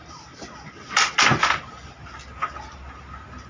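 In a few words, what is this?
dog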